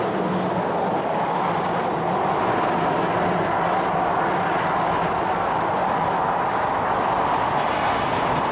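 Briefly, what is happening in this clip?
Freight train's tank cars and covered hoppers rolling past close by, a steady rumble and rattle of steel wheels on rail.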